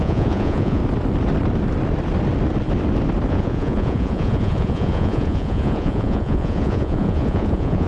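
Biplane's engine and propeller running steadily as it taxis, with heavy prop-wash wind buffeting the microphone at the tail.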